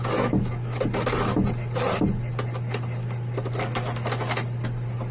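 Insulated wires being fed through corrugated plastic conduit into a plastic switch box: irregular scraping and rustling, busiest in the first two seconds and then sparser, over a steady low hum.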